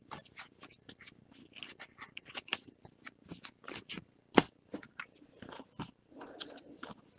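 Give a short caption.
Topps baseball cards being flipped and shuffled through by hand: a steady patter of small clicks and snaps of card stock.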